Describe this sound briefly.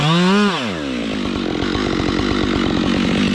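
Gas chainsaw cutting into the base of a large redwood trunk.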